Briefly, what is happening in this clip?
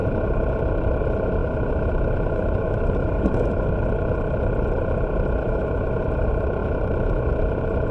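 Freshly overhauled motorcycle engine running at a steady cruise, its pitch holding even, with low wind rumble on the microphone.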